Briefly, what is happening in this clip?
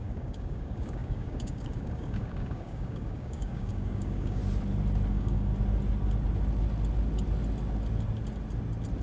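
Engine and road noise of a moving Ford, heard from inside the cabin.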